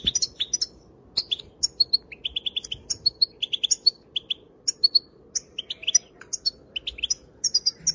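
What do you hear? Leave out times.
European goldfinch calling and twittering.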